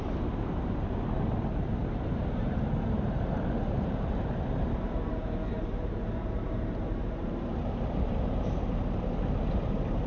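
Steady low rumble with no clear pitch, the outdoor background noise of engines and wind around an airfield or dockside.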